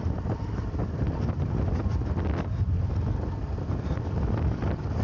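Loud wind buffeting on the microphone of a moving vehicle, with a low rumble underneath.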